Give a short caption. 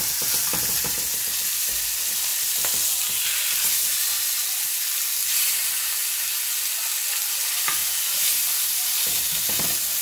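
Marinated beef slices sizzling in hot oil in a nonstick frying pan, a steady hiss throughout.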